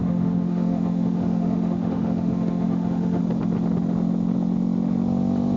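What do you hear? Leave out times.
Aprilia RS660's parallel-twin engine through a Mivv Delta Race exhaust, running at road speed.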